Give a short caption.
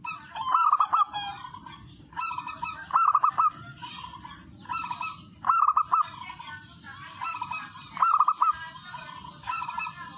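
Zebra dove (perkutut) cooing.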